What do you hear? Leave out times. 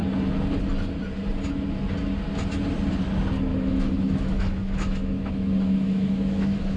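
Hidromek 220 excavator's diesel engine running steadily, heard from inside the cab, with a few short sharp clicks over it.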